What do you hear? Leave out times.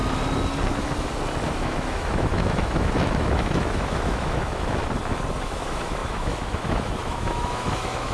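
Heavy wind noise on the camera's microphone over the BMW K1200R Sport's inline-four engine running at road speed. A rising engine note comes through a few times.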